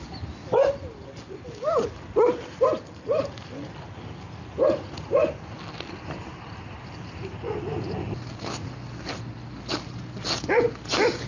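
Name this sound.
dog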